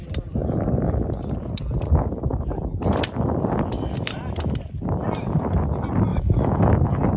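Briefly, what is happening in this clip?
Rimfire rifle shots fired during a timed course of fire.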